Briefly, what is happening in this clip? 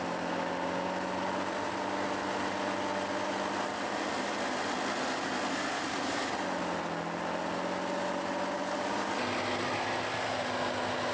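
Heavy off-road competition truck's diesel engine working under load on a steep, muddy climb, its revs rising and falling repeatedly as the driver feeds the throttle.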